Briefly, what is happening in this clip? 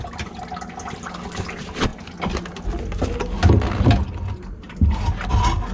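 Irregular knocks and clatter of drain pipe fittings being handled, with water splashing and trickling into a bucket.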